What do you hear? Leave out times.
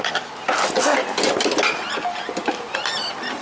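Ford pedal tractor and its towed trailer rolling over a concrete driveway as it is pedalled, giving irregular light clicks and rattles.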